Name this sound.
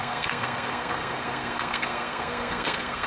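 wooden boards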